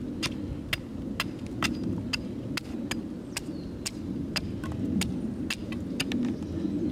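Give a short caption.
Hand saw cutting through a branch in two bouts of quick back-and-forth strokes.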